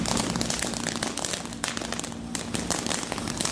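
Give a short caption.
Ground fountain firework spraying.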